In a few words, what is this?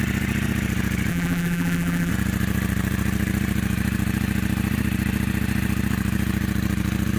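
motorcycle engine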